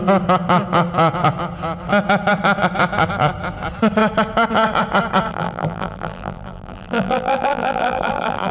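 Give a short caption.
High-pitched cackling 'hihihi' laughter of a kuntilanak, the Indonesian female ghost, in three long runs of rapid pulses.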